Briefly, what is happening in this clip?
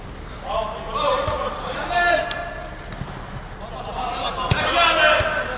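Men shouting and calling out across an indoor five-a-side football pitch, with a few sharp thuds of the football.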